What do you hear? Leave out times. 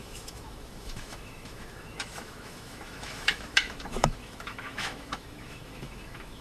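Folding metal-framed camping chairs being unfolded and set down: a dozen or so sharp clicks and clacks at irregular intervals as the frames open and lock into place.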